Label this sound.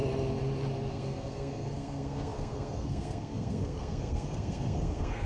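car engine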